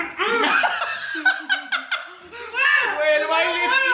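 A man and a woman laughing and making exaggerated, gliding vocal sounds of enjoyment while tasting a snack.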